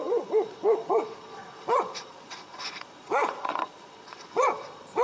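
Norwegian Elkhound barking: a quick run of about six short barks, then a few single barks spaced a second or so apart.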